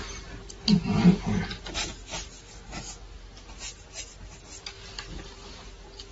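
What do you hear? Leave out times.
A paintbrush scrubbing and dabbing oil paint onto a canvas panel.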